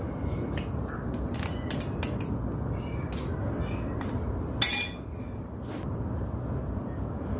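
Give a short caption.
Metal wrench clinking and ringing against the metal fittings of the clutch hydraulic line as it is worked.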